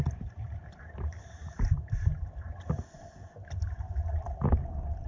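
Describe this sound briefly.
Scuba divers' exhaled regulator bubbles heard underwater, muffled through a camera's waterproof housing: a low, uneven rumble and gurgle with frequent sharp knocks and a steady hum.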